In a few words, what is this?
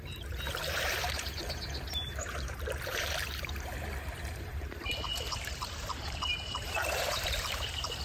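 waves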